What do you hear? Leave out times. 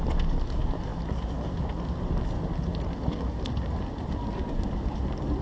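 Wind buffeting the microphone of a camera carried along by a running person, a steady rumbling rush, with faint scattered ticks from many runners' feet on the asphalt.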